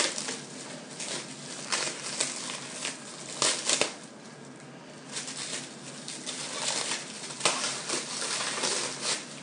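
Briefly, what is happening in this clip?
Clear plastic packaging crinkling and rustling irregularly as hands pull and crumple it.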